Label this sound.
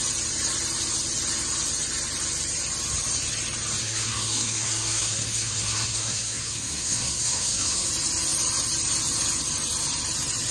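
water sprayer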